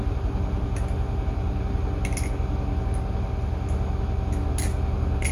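TheOne Alien balisong (butterfly knife) being handled and rolled over in the hand: scattered light clicks of its metal handles and blade knocking together, about eight of them at irregular intervals.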